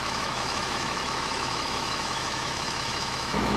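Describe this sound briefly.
Steady drone of a fire engine's diesel engine running on the fireground, with a constant hum over a low rumble.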